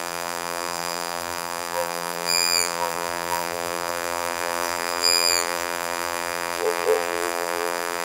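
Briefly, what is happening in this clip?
A small owl calling.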